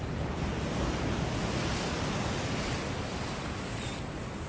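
Ocean surf washing and breaking, with wind on the microphone; the wash swells about one and a half seconds in and then eases off.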